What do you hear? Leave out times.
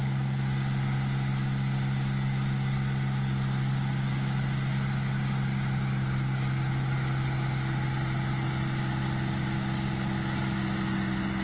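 New Holland 8060 rice combine harvester running steadily as it crawls on its tracks through a muddy paddy field. Its engine gives an unbroken, even drone with a constant low hum.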